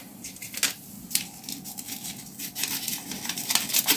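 Small paper sachet of vanillin being torn open and handled: faint crinkling rustles and a few soft clicks, busier near the end as it is tipped over the bowl.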